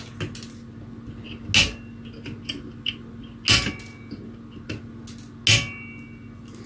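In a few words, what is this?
hand tools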